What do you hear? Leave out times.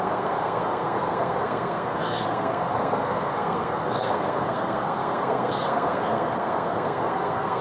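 Outdoor ambience.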